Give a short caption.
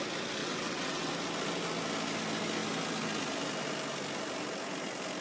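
Small inboard engine of a wooden 1960s salon boat running steadily under way, heard close up from beside its open engine compartment.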